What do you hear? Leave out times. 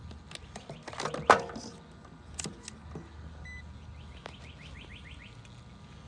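Fieldpiece clamp meter and its test leads being handled: metallic clicks and jangling.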